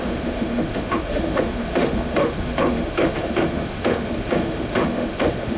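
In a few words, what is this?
model steam engine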